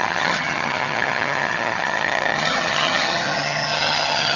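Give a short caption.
Truck engine running, its pitch rising and falling as if revving and shifting.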